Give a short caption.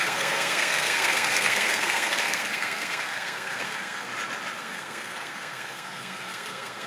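Model railway train running on the layout's track: the locomotive's electric motor whirring and the wheels rolling, with a few clicks over rail joints.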